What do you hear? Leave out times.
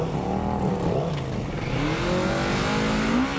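Kawasaki Z650's parallel-twin engine running as the motorcycle pulls away and rides at low speed, its pitch rising and falling again and again with the throttle.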